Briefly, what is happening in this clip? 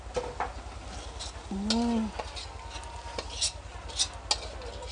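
Metal spatula scraping and clinking against a metal wok as sautéed spice paste is scraped out into a pot, in many short strokes.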